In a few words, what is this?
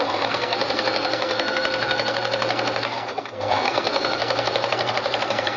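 sewing machine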